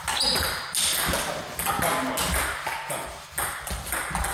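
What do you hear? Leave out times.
Table tennis rally: the ball clicking off bats and table in quick, irregular succession, with a few short high squeaks among the clicks.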